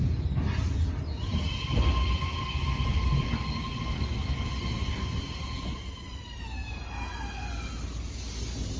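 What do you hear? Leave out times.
JR East E131 series electric train rolling slowly along the platform and coming to a stop.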